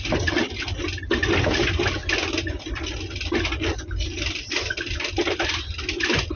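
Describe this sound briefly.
Car driving along a gravel dirt track, heard from inside the cabin: engine running and tyre noise on the loose stones, with scattered small clicks and knocks.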